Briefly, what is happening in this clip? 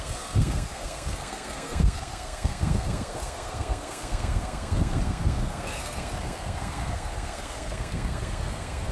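River rapids rushing steadily, with gusts of wind buffeting the microphone.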